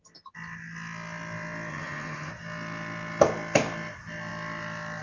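Electric vacuum pump of a BioChef vacuum blender running with a steady hum, drawing the air out of the sealed blender pitcher before blending; it comes on about half a second in. Two sharp knocks sound near the middle.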